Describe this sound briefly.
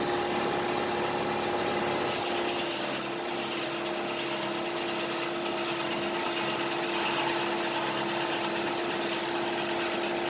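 Tractor engine running steadily at throttle with a circular sawmill blade spinning.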